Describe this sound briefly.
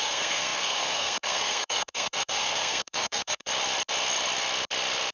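HILTI low-range half-inch cordless impact wrench hammering on a 1.5-inch nut torqued to 70 foot-pounds, working it loose.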